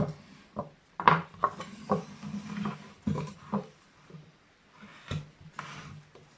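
Irregular knocks and scrapes of wood on wood as a carved wooden relief panel is shifted and turned on a tabletop and wooden-handled carving chisels are set down on it, the loudest knock about a second in, with a short brushing rub near the end.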